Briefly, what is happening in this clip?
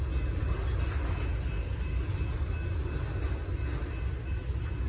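Covered hopper cars of a Union Pacific grain train rolling past over a grade crossing: a continuous low rumble of wheels on rail, with faint steady high-pitched tones above it.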